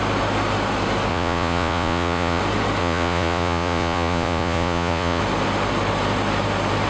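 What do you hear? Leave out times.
Light propeller plane's engine and propeller droning steadily, heard inside the cockpit on final approach to landing.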